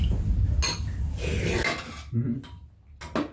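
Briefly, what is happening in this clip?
Metal spoons and chopsticks clinking against ceramic bowls during a meal.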